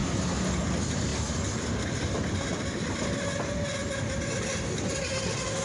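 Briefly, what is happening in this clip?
Freight train passing at close range: a steady loud rumble and clatter of steel wheels on the rail, with brief high wheel squeals.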